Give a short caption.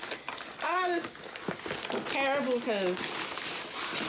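Plastic poly mailer bag crinkling and rustling as it is torn open and handled.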